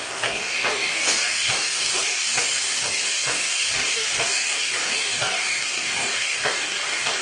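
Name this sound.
steam locomotive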